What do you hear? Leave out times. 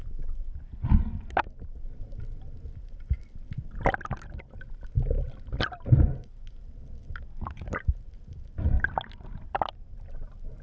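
Muffled underwater sound picked up through a diving camera's housing: irregular gurgling and bubbling, with a few sharp clicks and knocks, as a speared hogfish is handled on the spear shaft.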